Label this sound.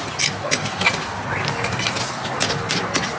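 hand trowel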